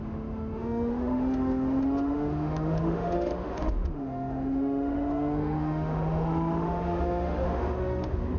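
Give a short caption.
BMW E46 M3 CSL's straight-six engine heard from inside the cabin under hard track driving: steady at high revs.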